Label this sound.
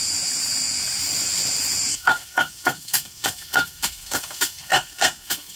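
insect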